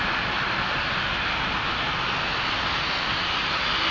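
Embraer E190 jet's twin GE CF34-10E turbofans at takeoff power during its takeoff roll, heard from a distance as a steady rushing noise.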